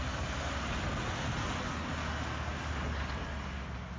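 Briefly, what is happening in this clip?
Heavy diesel trucks pulling across a street crossing one after another.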